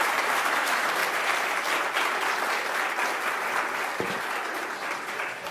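An audience applauding steadily, the clapping slowly dying away near the end.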